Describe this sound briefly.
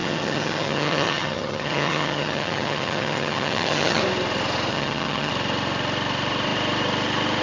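Motorbike engine running steadily while riding, with wind noise over it and a few brief whooshes.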